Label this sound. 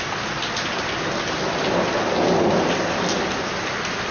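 rain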